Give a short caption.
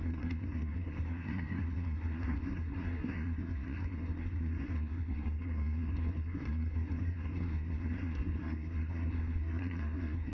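Steady low rumble of wind and tyre-on-asphalt noise picked up by a camera mounted on a moving road bicycle.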